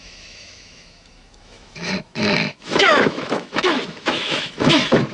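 A man clearing his sinuses. After a quiet start, a string of loud, rough snorts and hawks begins about one and a half seconds in and keeps going.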